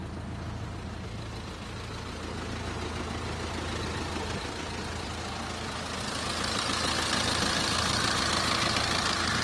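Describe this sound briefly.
Mitsubishi Canter truck's engine idling steadily.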